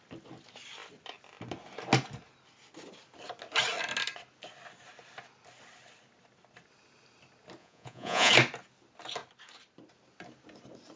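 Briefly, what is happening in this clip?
Sliding-blade paper trimmer cutting red cardstock.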